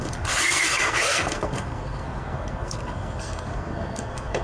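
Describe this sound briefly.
Hand-held power drill driving screws into a vacuum cleaner's plastic housing.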